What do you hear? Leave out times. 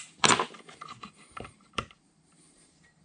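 Irregular clicks and clinks of metal hand tools being handled: T-handle hex keys taken up from the workbench and a hex key worked on the milling head's high-low speed change handle.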